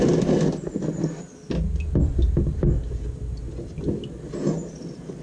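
Plastic ZF 8-speed transmission oil pan being worked down past the exhaust and out from under the truck, scraping and clunking against the surrounding parts, with a few sharp knocks about one and a half to two and a half seconds in.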